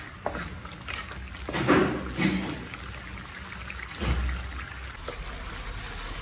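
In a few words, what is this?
simmering sauce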